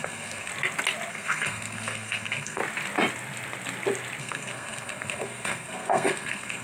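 Fried catfish and leeks sizzling in oil in a wok, a steady hiss with scattered crackles and a few sharper clicks.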